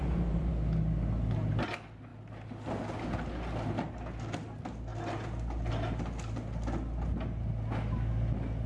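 SANY mini excavator's diesel engine running steadily while its bucket breaks up the building's wall and roof timbers, with repeated cracking, knocks and clatter of falling debris. The engine sound dips briefly about one and a half seconds in.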